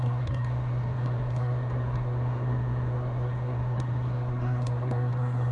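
Steady low electrical hum over an even hiss, like a running fan or bench equipment, with a few faint light clicks around the middle and near the end as the iPhone is handled.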